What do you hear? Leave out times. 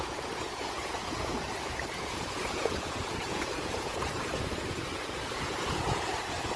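Small waves washing up and draining back over a sandy beach, with wind buffeting the microphone.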